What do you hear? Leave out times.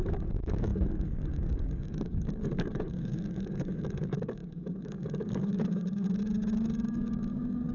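Engine of a moving vehicle running under way, its pitch climbing several times as it accelerates, over a constant rumble of wind and road noise.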